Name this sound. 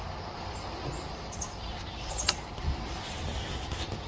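bird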